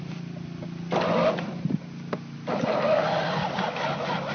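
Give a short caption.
Battery-powered ride-on toy jeep's electric drive motors and plastic gearboxes running as it drives over grass.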